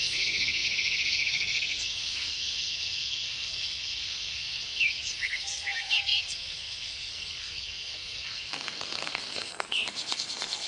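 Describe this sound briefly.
A dense, steady, high-pitched chorus of forest insects, with short bird chirps scattered through it.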